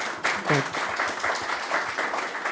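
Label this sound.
applause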